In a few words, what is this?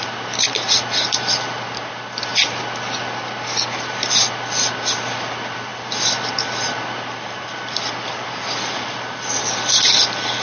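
batting gloves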